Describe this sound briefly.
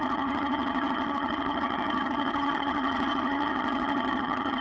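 ATV engine running steadily at low trail speed, its pitch holding level.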